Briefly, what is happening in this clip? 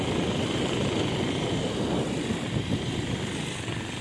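Motorcycle running steadily on the move, a loud continuous rumble with no pauses.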